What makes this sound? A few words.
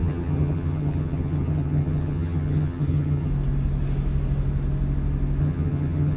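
bus engine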